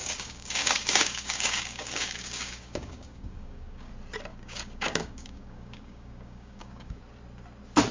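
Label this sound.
card wrapper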